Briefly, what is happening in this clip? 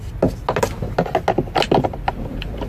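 Plastic clicks, taps and knocks as a cabin pollen filter is pushed and fitted up into its housing under a VW T5 Transporter's dashboard, in a few irregular clusters of sharp clicks.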